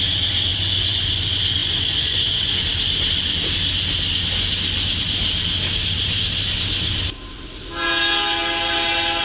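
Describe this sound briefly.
Canadian Pacific diesel locomotives running past with a steady engine rumble and a high hiss of wheels on rail. After a sudden break, another locomotive's multi-tone air horn sounds the grade-crossing signal: two long blasts, a short one, and a long one, as the train comes through.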